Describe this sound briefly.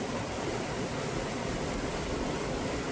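Small waterfall pouring down a rock chute into a pool: a steady, unbroken rush of falling and splashing water.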